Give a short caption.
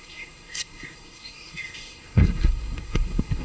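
A few faint bird chirps.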